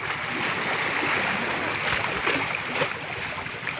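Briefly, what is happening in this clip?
Shallow water flowing over rocks, a steady rushing with the water washing against a boulder.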